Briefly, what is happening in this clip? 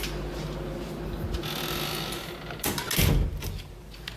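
Key-card door lock and door being worked by hand: rustling handling with a few clicks.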